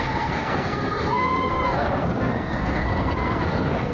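Expedition Everest roller coaster train rumbling along its track through a dark tunnel, with riders letting out several long, wavering yells, the loudest about a second in.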